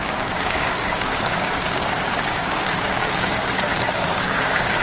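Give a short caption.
Steady trickle of running water.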